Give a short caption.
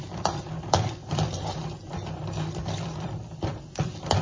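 A spatula stirring and scraping chana dal and urad dal roasting in oil in a pan, the grains rattling: irregular clicks and scrapes over a steady low hum.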